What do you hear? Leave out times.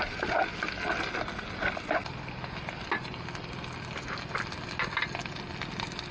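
Metal spoon stirring and tapping against a small camping pot of frying meat and vegetables, making irregular clinks and scrapes over a faint sizzle.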